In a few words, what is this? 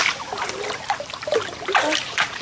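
water splashing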